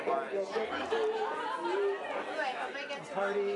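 A group of people chatting at once, several voices overlapping into one murmur of conversation.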